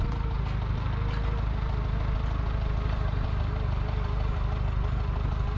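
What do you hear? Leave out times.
Engine of an old rough-terrain forklift running steadily as it lifts and carries a pickup truck.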